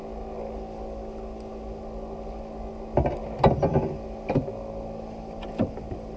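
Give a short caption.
A boat's motor running steadily, a constant low hum, with a few short knocks and clicks from handling the fish and gear over the gunwale.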